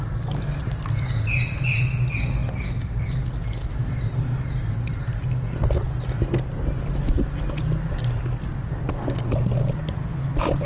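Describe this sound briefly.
Rottweiler puppy gnawing and crunching a raw carrot, with scattered sharp crunches and clicks, over a steady low hum.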